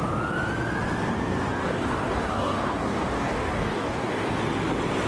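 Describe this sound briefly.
Fire tanker siren on a slow wail, rising and falling in long sweeps, over steady road traffic noise.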